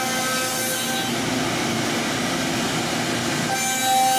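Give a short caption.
ALCA AL-2030-4S four-spindle CNC router machining pine blanks: a steady high whine from the spindles over the rough noise of the bits cutting wood.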